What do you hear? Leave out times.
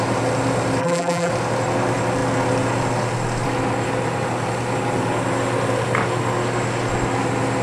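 South Bend 10K metal lathe running steadily, its motor and drive giving a constant hum as the chuck spins.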